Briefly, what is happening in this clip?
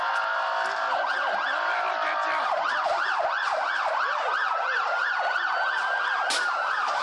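Emergency-vehicle siren sounding without a break in a fast yelp, with slower wailing glides rising and falling over it. A few sharp cracks cut through.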